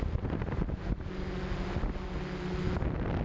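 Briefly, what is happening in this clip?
A 450-size quadcopter's brushless motors and propellers running in flight, heard from the camera it carries, with wind buffeting the microphone. The hum shifts in pitch and strength as the throttle changes.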